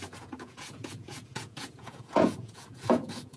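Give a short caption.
Horsehair brush buffing a freshly conditioned leather boot to even out the cream and raise a shine: soft rubbing broken by irregular bursts of quick brush strokes, a few sharp strokes louder than the rest.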